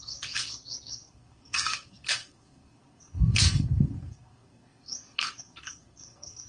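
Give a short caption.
Sharp plastic clicks, about twenty spread out one at a time, from the mechanism of a hand-held LEGO brick pistol being worked by hand, with a few dull handling thumps. Short, rapid, high chattering runs come in between the clicks.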